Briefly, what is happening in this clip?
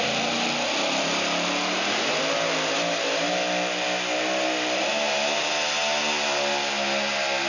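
Supercharged pulling truck's engine running hard and loud, its pitch climbing and wavering as it revs on a pull.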